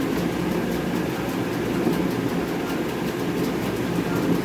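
Steady hum and rushing noise of a running fan, holding even throughout.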